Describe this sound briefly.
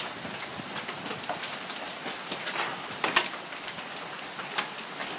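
Heavy rain and hail pouring down: a steady hiss with scattered sharp clicks of hailstones striking.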